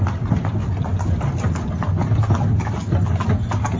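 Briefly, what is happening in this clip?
Horse's hooves clip-clopping steadily as it pulls a carriage, over a steady low rumble from the moving carriage.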